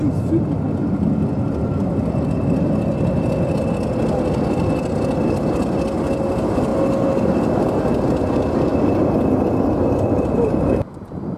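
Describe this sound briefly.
Passenger coaches rolling slowly past on the rails, a steady rumble of wheels and running gear.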